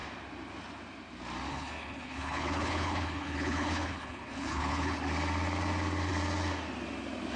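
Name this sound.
tank engine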